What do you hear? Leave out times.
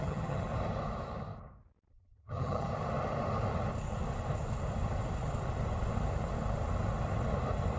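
Propane weed burner rigged as a flamethrower, its flame burning with a steady rushing noise, fed liquid propane from an upturned tank.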